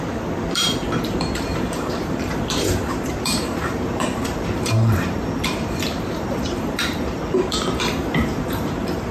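Chopsticks and a metal spoon clicking and scraping against ceramic bowls as two people eat, light irregular clinks a few times a second.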